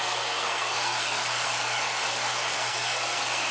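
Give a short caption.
Table saw running while plywood is ripped into strips. There are three long stretches of steady motor and blade noise with a constant low hum.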